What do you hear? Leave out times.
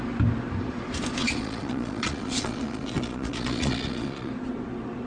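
Fruit handled in a wicker basket on a stone counter: light knocks and rustles as an apple and bananas are picked out and a banana is pulled off the bunch.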